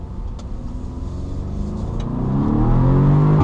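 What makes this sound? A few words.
car engine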